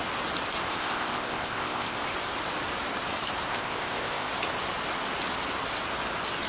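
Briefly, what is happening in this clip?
Steady rain falling on a surface, an even wash of noise with many small distinct drop ticks scattered through it.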